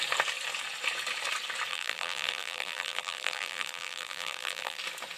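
Sliced onions frying in hot oil in an iron kadhai: a dense sizzle full of small crackles, loudest as they go in and gradually growing quieter.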